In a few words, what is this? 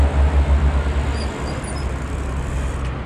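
vehicle engine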